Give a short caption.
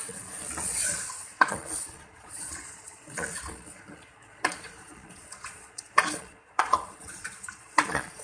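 Chicken and potatoes frying in a metal pot with a steady hiss as a wooden spoon and metal tongs stir and scrape through them.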